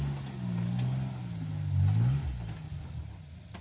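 Engine of a lifted SUV revving up and down under load as it crawls up a rock ledge, its pitch rising and falling before easing off about two and a half seconds in. A single sharp click comes near the end.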